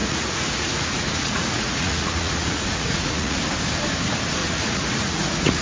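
A steady, even hiss, with a single short click about five and a half seconds in.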